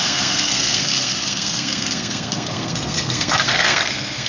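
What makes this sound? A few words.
excavator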